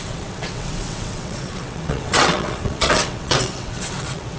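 Several short knocks and clatters in the second half from reaching into the metal cabinet of a smoker used as a paint-curing oven and handling the parts hanging from its wire rack, over a steady low hum.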